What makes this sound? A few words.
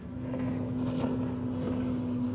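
powerboat engine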